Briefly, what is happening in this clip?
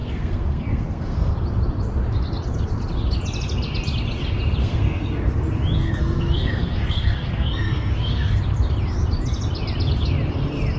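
Small songbirds chirping repeatedly, in quick short notes, over a steady low outdoor rumble.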